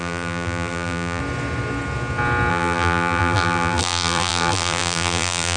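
A steady electrical hum that grows a little louder about two seconds in, then a run of rustling and knocking handling noises starting about three and a half seconds in.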